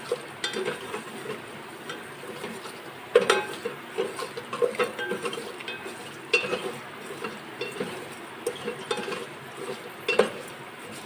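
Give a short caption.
Wooden spatula stirring and scraping frying okra, onion and cumin seeds in the aluminium pot of an electric rice cooker, with irregular knocks against the pot over a soft steady sizzle.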